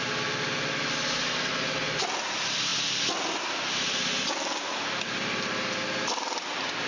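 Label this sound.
impact wrench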